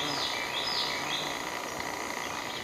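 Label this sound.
insects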